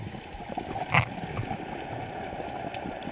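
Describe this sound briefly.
Scuba breathing heard underwater through the camera housing.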